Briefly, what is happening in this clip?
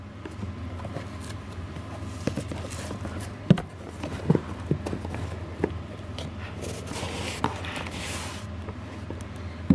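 Hands handling a portable speaker and its cardboard box: rustling and scraping, with scattered sharp knocks and clicks as the box is set down and turned over, over a steady low hum.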